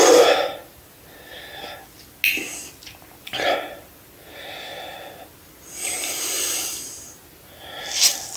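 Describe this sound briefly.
A man breathing hard through his open mouth.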